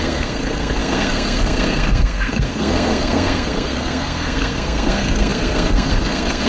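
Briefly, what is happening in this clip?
Enduro dirt bike engine running close up, its revs rising and falling unevenly.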